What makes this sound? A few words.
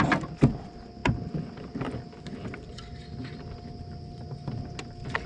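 kayak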